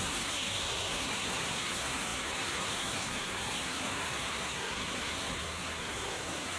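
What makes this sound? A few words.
rain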